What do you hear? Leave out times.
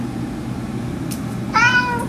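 Recorded cat meows played back by an Amazon Alexa smart speaker.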